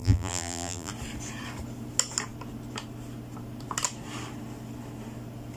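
Light handling sounds on a plastic toy CT scanner: a soft thump about half a second in, then a few short sharp plastic clicks and taps, over a faint steady hum.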